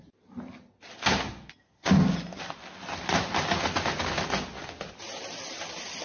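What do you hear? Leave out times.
Two sharp knocks.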